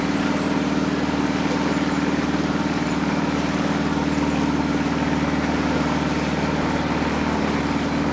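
Petrol outboard motor on a small fibreglass canal cruiser running steadily at cruising speed, with an even low engine note.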